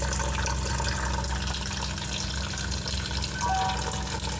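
Reverse-osmosis filtered water running steadily from a kitchen drinking-water tap into a plastic bottle, filling it.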